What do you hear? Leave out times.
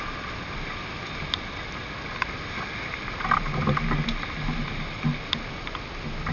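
House sparrow pecking and moving about on a wooden feeder close to the microphone: irregular sharp beak taps and clicks.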